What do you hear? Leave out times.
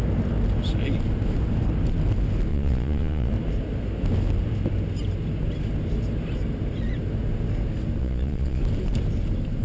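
Steady low rumble of a car's engine and tyres heard inside the cabin while driving.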